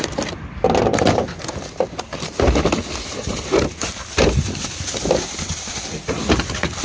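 A cardboard parts box being slit open with a knife and its flaps pulled back, with irregular knocks and scrapes of cardboard against a ribbed truck-bed liner.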